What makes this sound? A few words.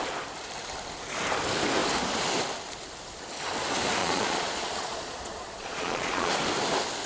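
waves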